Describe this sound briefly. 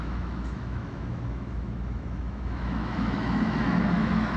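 Ocean waves washing against a rocky shore, heard as the soundtrack of a video played back.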